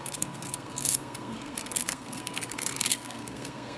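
Handling noise close to the microphone: a hand rubbing and tapping at the recording device, making a series of rustles and sharp clicks, with the loudest ones about a second in, two seconds in and around three seconds in.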